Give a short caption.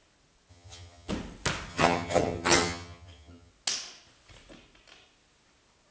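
Body percussion by dancers.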